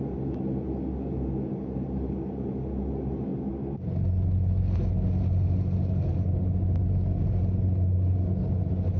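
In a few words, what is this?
airplane engine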